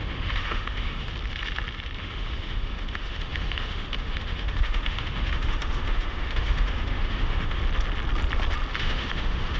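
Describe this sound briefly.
Mountain bike riding fast down a dirt and gravel track: steady noise of the tyres rolling over the loose surface, with wind buffeting the camera microphone as a constant low rumble.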